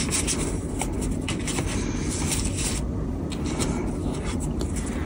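Fingertips rubbing on photocards in a binder's clear plastic sleeve pages: faint scratchy rustling with a few small clicks.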